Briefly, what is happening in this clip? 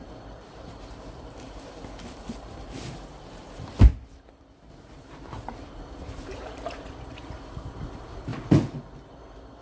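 Floodwater inside a flooded shop sloshing and trickling as someone wades slowly through it, with about six sudden thumps.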